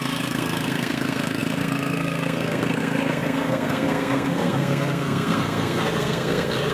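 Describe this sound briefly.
Small petrol engine driving the air compressor for a paint spray gun, running steadily.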